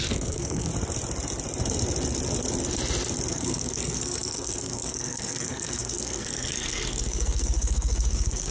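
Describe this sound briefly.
Harbor Breeze Classic ceiling fan running fast, its blades pushing a low rumbling rush of air that swells and fades.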